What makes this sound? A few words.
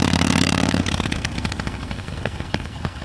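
motorcycle exhaust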